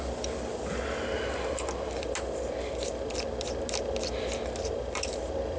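Light clicks and scrapes of a small screwdriver turning out the screws that hold a laptop LCD panel in its lid, with a few sharper ticks about two seconds in and again near the end.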